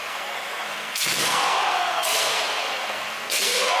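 Kendo sparring: three sharp cracks of bamboo shinai striking armour, about a second apart, each with a drawn-out kiai shout from the fencers and a reverberant tail.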